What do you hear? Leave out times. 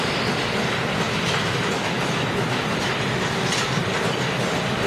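New York City Subway train running through a tunnel: a steady rumble of wheels on rail with clickety-clack over the rail joints, heard from aboard a moving train.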